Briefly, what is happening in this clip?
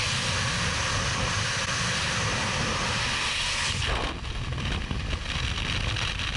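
Freefall wind rushing over a skydiver's helmet-mounted camera microphone: a loud, steady rush that dips briefly a few times as body position changes.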